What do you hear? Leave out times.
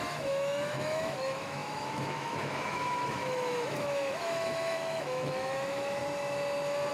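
Volvo FMX truck heard from inside the cab on the move.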